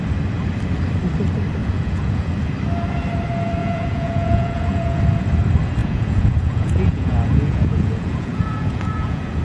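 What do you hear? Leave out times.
Steady low rumble of a long train of high-capacity parcel vans rolling past behind a WAG-5HA electric locomotive.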